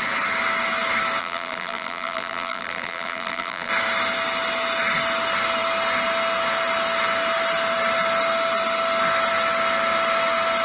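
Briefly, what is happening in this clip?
Canister vacuum cleaner running steadily, its hose used to suck the fluid out of a motorcycle's front brake master cylinder.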